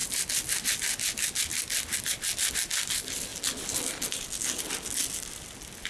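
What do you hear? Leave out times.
Damp fingertips working foam cleanser into a lather over a bearded face.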